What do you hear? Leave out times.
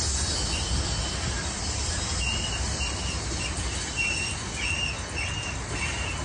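Freight train cars rolling past, a steady heavy low rumble of wheels on rail.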